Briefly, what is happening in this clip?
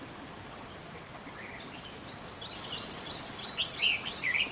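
Red-whiskered bulbuls calling.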